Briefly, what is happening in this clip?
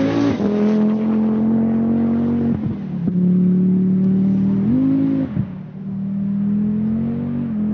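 Historic rally car on a gravel stage, its engine revving hard as it approaches.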